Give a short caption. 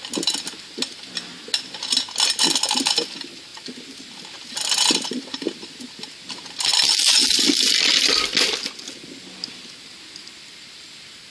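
Steel chains of a hand-operated lever stump puller clinking and rattling in short spells.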